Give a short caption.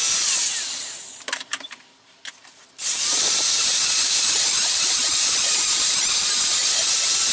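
Handheld electric rotary tool running at high speed with a small polishing wheel pressed against the steel tang of a knife blade, a steady high whine.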